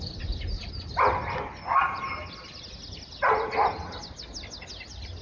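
A dog barking faintly: two pairs of short barks, over faint rapid high chirping.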